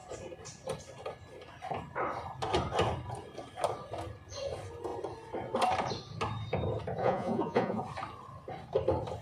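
Irregular clicks and knocks of a seat-belt retractor being handled and positioned in a car's door pillar during a seat-belt replacement.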